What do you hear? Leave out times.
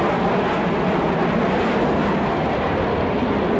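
Airplane engine noise, steady and rushing.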